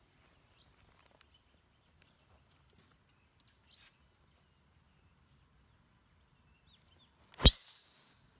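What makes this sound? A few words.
golf club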